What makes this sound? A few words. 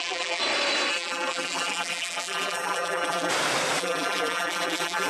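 jet airliner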